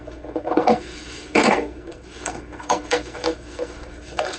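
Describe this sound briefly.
Hand-tool work on the bandsaw's wooden housing: irregular clicks, knocks and scraping of metal tools and clamps against wood and metal.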